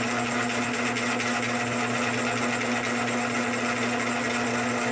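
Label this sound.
hum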